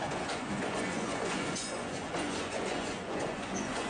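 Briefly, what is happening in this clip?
Passenger coaches of a train rolling past close by: steel wheels clattering over rail joints, with a thin wheel squeal at times.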